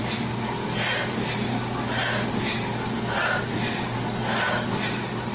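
A woman breathing hard from exertion during sandbag squat jumps, with a sharp, hissing exhalation a little over once a second, about six in all, in time with the jumps.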